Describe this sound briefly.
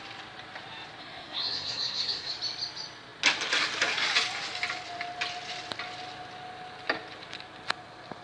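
Level-crossing barrier drives humming with a steady whine as the striped booms lower.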